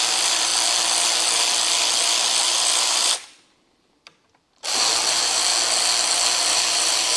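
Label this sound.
power drill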